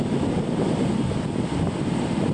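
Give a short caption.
Steady, loud wind rumble buffeting the microphone, with breaking surf beneath it.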